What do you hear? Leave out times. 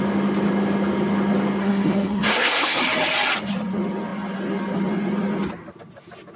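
A benchtop pillar drill runs with a steady hum.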